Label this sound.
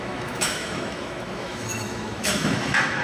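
cable machine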